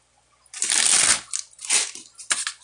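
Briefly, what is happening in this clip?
Packaging rustling and crinkling as a drone is handled in its styrofoam box and plastic wrap.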